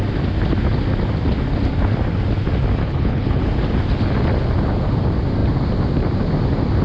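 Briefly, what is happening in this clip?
Motorboat running steadily at speed, its engine drone mixed with water rushing past the hull and wind buffeting the microphone.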